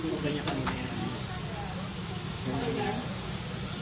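Meat sizzling on a tabletop Korean barbecue grill as a steady hiss, under murmured conversation around the table, with a couple of light clicks a little under a second in.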